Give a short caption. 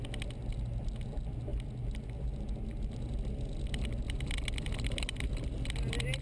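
Car driving on town streets, heard from inside the cabin: a steady low engine and road hum, with a few short spells of higher-pitched hiss or rattle.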